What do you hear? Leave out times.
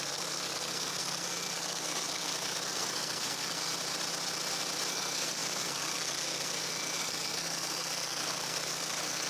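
Noorduyn Norseman's radial engine running steadily in flight, heard from inside the cabin with a steady rush of airflow.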